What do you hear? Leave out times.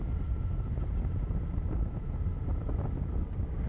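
Cruiser motorcycle engine running steadily at road speed.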